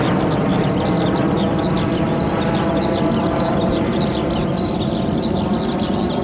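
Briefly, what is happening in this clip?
Embraer ERJ170 jet overhead, its twin turbofan engines fading steadily as it flies away.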